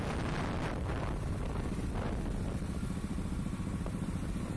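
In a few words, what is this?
motorcycle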